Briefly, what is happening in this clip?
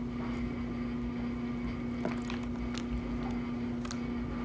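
Glitter slime being kneaded and stretched by hand in a plastic bowl, giving scattered small wet pops and clicks.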